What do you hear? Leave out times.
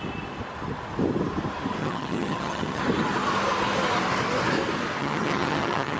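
ALCo diesel locomotive hauling a passenger train, its engine chugging loudly and steadily as it approaches.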